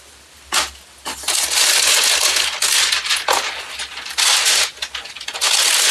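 Tissue paper rustling in several bursts as a cardboard box is opened and the wrapping is pulled back from the wig inside.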